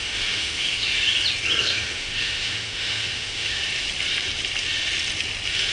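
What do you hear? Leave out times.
Mountain bike rolling along a dirt singletrack trail: tyre and chassis rattle over a steady high hiss, with a few short runs of rapid high clicks and an occasional thump.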